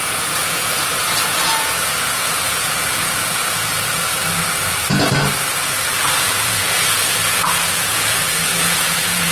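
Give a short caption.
Chopped vegetables sizzling in hot spiced oil in a non-stick pan as they are stir-fried, with the spatula knocking sharply against the pan now and then.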